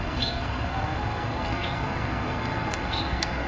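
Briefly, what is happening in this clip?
Outdoor ambience over a low steady rumble.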